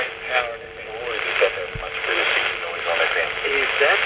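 Audio from a homebrew direct-conversion phasing SSB receiver: band-limited hiss with a faint, muffled single-sideband voice. A steady heterodyne whistle drops out about halfway through.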